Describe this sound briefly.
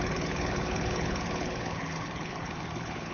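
Car engine idling steadily, picked up close to the engine under the open bonnet.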